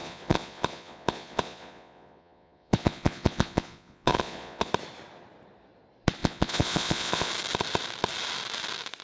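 Brothers Pyrotechnics Vega 48-shot consumer firework cake firing: a quick run of sharp bangs, about three a second, then a pause and another rapid run with one heavier report. From about six seconds in comes a dense crackling volley that lasts about three seconds and stops suddenly near the end.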